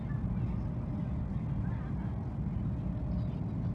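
High-speed train running at speed, heard from inside the carriage as a steady low rumble.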